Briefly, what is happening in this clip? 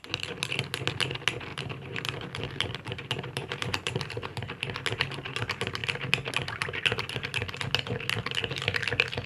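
Metal teaspoon stirring fast in a small Turkish tea glass, clinking rapidly against the glass while sugar cubes dissolve in cold water.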